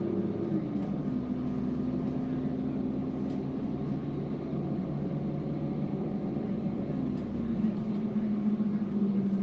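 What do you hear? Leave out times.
Onboard a 2007 Orion VII diesel city bus under way: the diesel engine's drone rises and falls in pitch as the bus speeds up and shifts gears.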